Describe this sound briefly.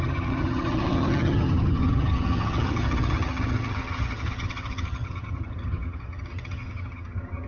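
Vintage race-car engines idling on a starting grid.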